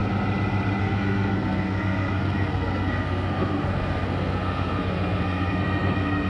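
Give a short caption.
Caterpillar 966F wheel loader's diesel engine running steadily as the loader works through mud, with a thin whine above the engine note.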